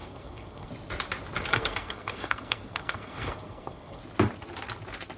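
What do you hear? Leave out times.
Large pot of oden simmering on the stove.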